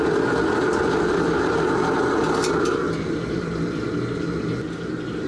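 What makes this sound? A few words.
wok burner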